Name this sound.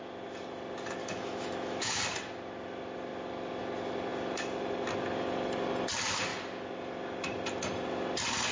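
impact wrench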